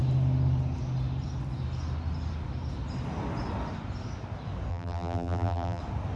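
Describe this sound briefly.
A steady low engine drone, like a vehicle running nearby.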